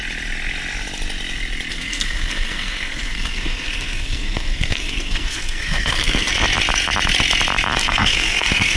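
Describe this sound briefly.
Chainsaw cutting into a spruce trunk under load.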